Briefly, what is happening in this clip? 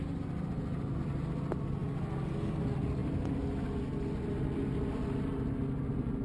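Engine of a motorboat tender running steadily.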